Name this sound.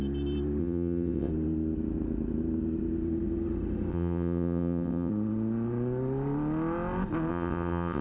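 motorcycle engine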